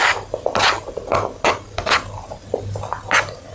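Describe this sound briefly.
Close-up eating sounds: crunchy kunafa being chewed, with a plastic spoon clicking and scraping on a plastic tray. Sharp, irregular crackles and clicks, a dozen or so.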